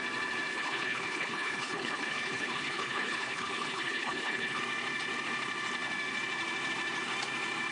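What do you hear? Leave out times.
Tractor engine running under load while it drives a tractor-mounted Valentini FR rotary tiller through the soil.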